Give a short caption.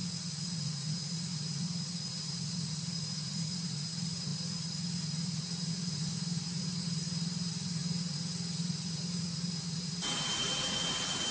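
Single-engine light aircraft in flight, heard from the cabin: a steady piston-engine and propeller drone under a rush of air.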